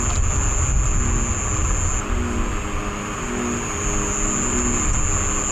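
Wind rumbling on the microphone under a steady, high-pitched insect trill that runs without a break.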